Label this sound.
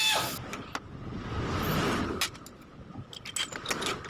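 power tool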